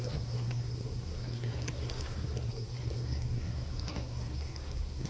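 A boat's motor hums steadily with a faint high whine. A sharp click comes near the end, and the whine stops with it.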